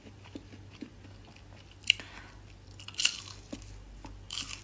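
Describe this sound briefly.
Crunchy bites and chewing of fried chicken close to the microphone, a scatter of short crisp crunches.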